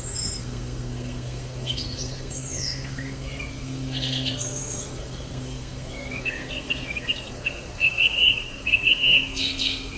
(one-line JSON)
{"title": "Schluchsee, Deutschland - forrest", "date": "2022-05-28 18:27:00", "description": "early evening end of may at the edge of the forest, before sunset; birds, distant saw, distant traffic. sennheiser ambeo headset", "latitude": "47.84", "longitude": "8.15", "altitude": "1137", "timezone": "Europe/Berlin"}